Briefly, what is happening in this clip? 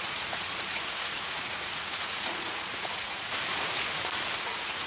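Soft rain ambience recording.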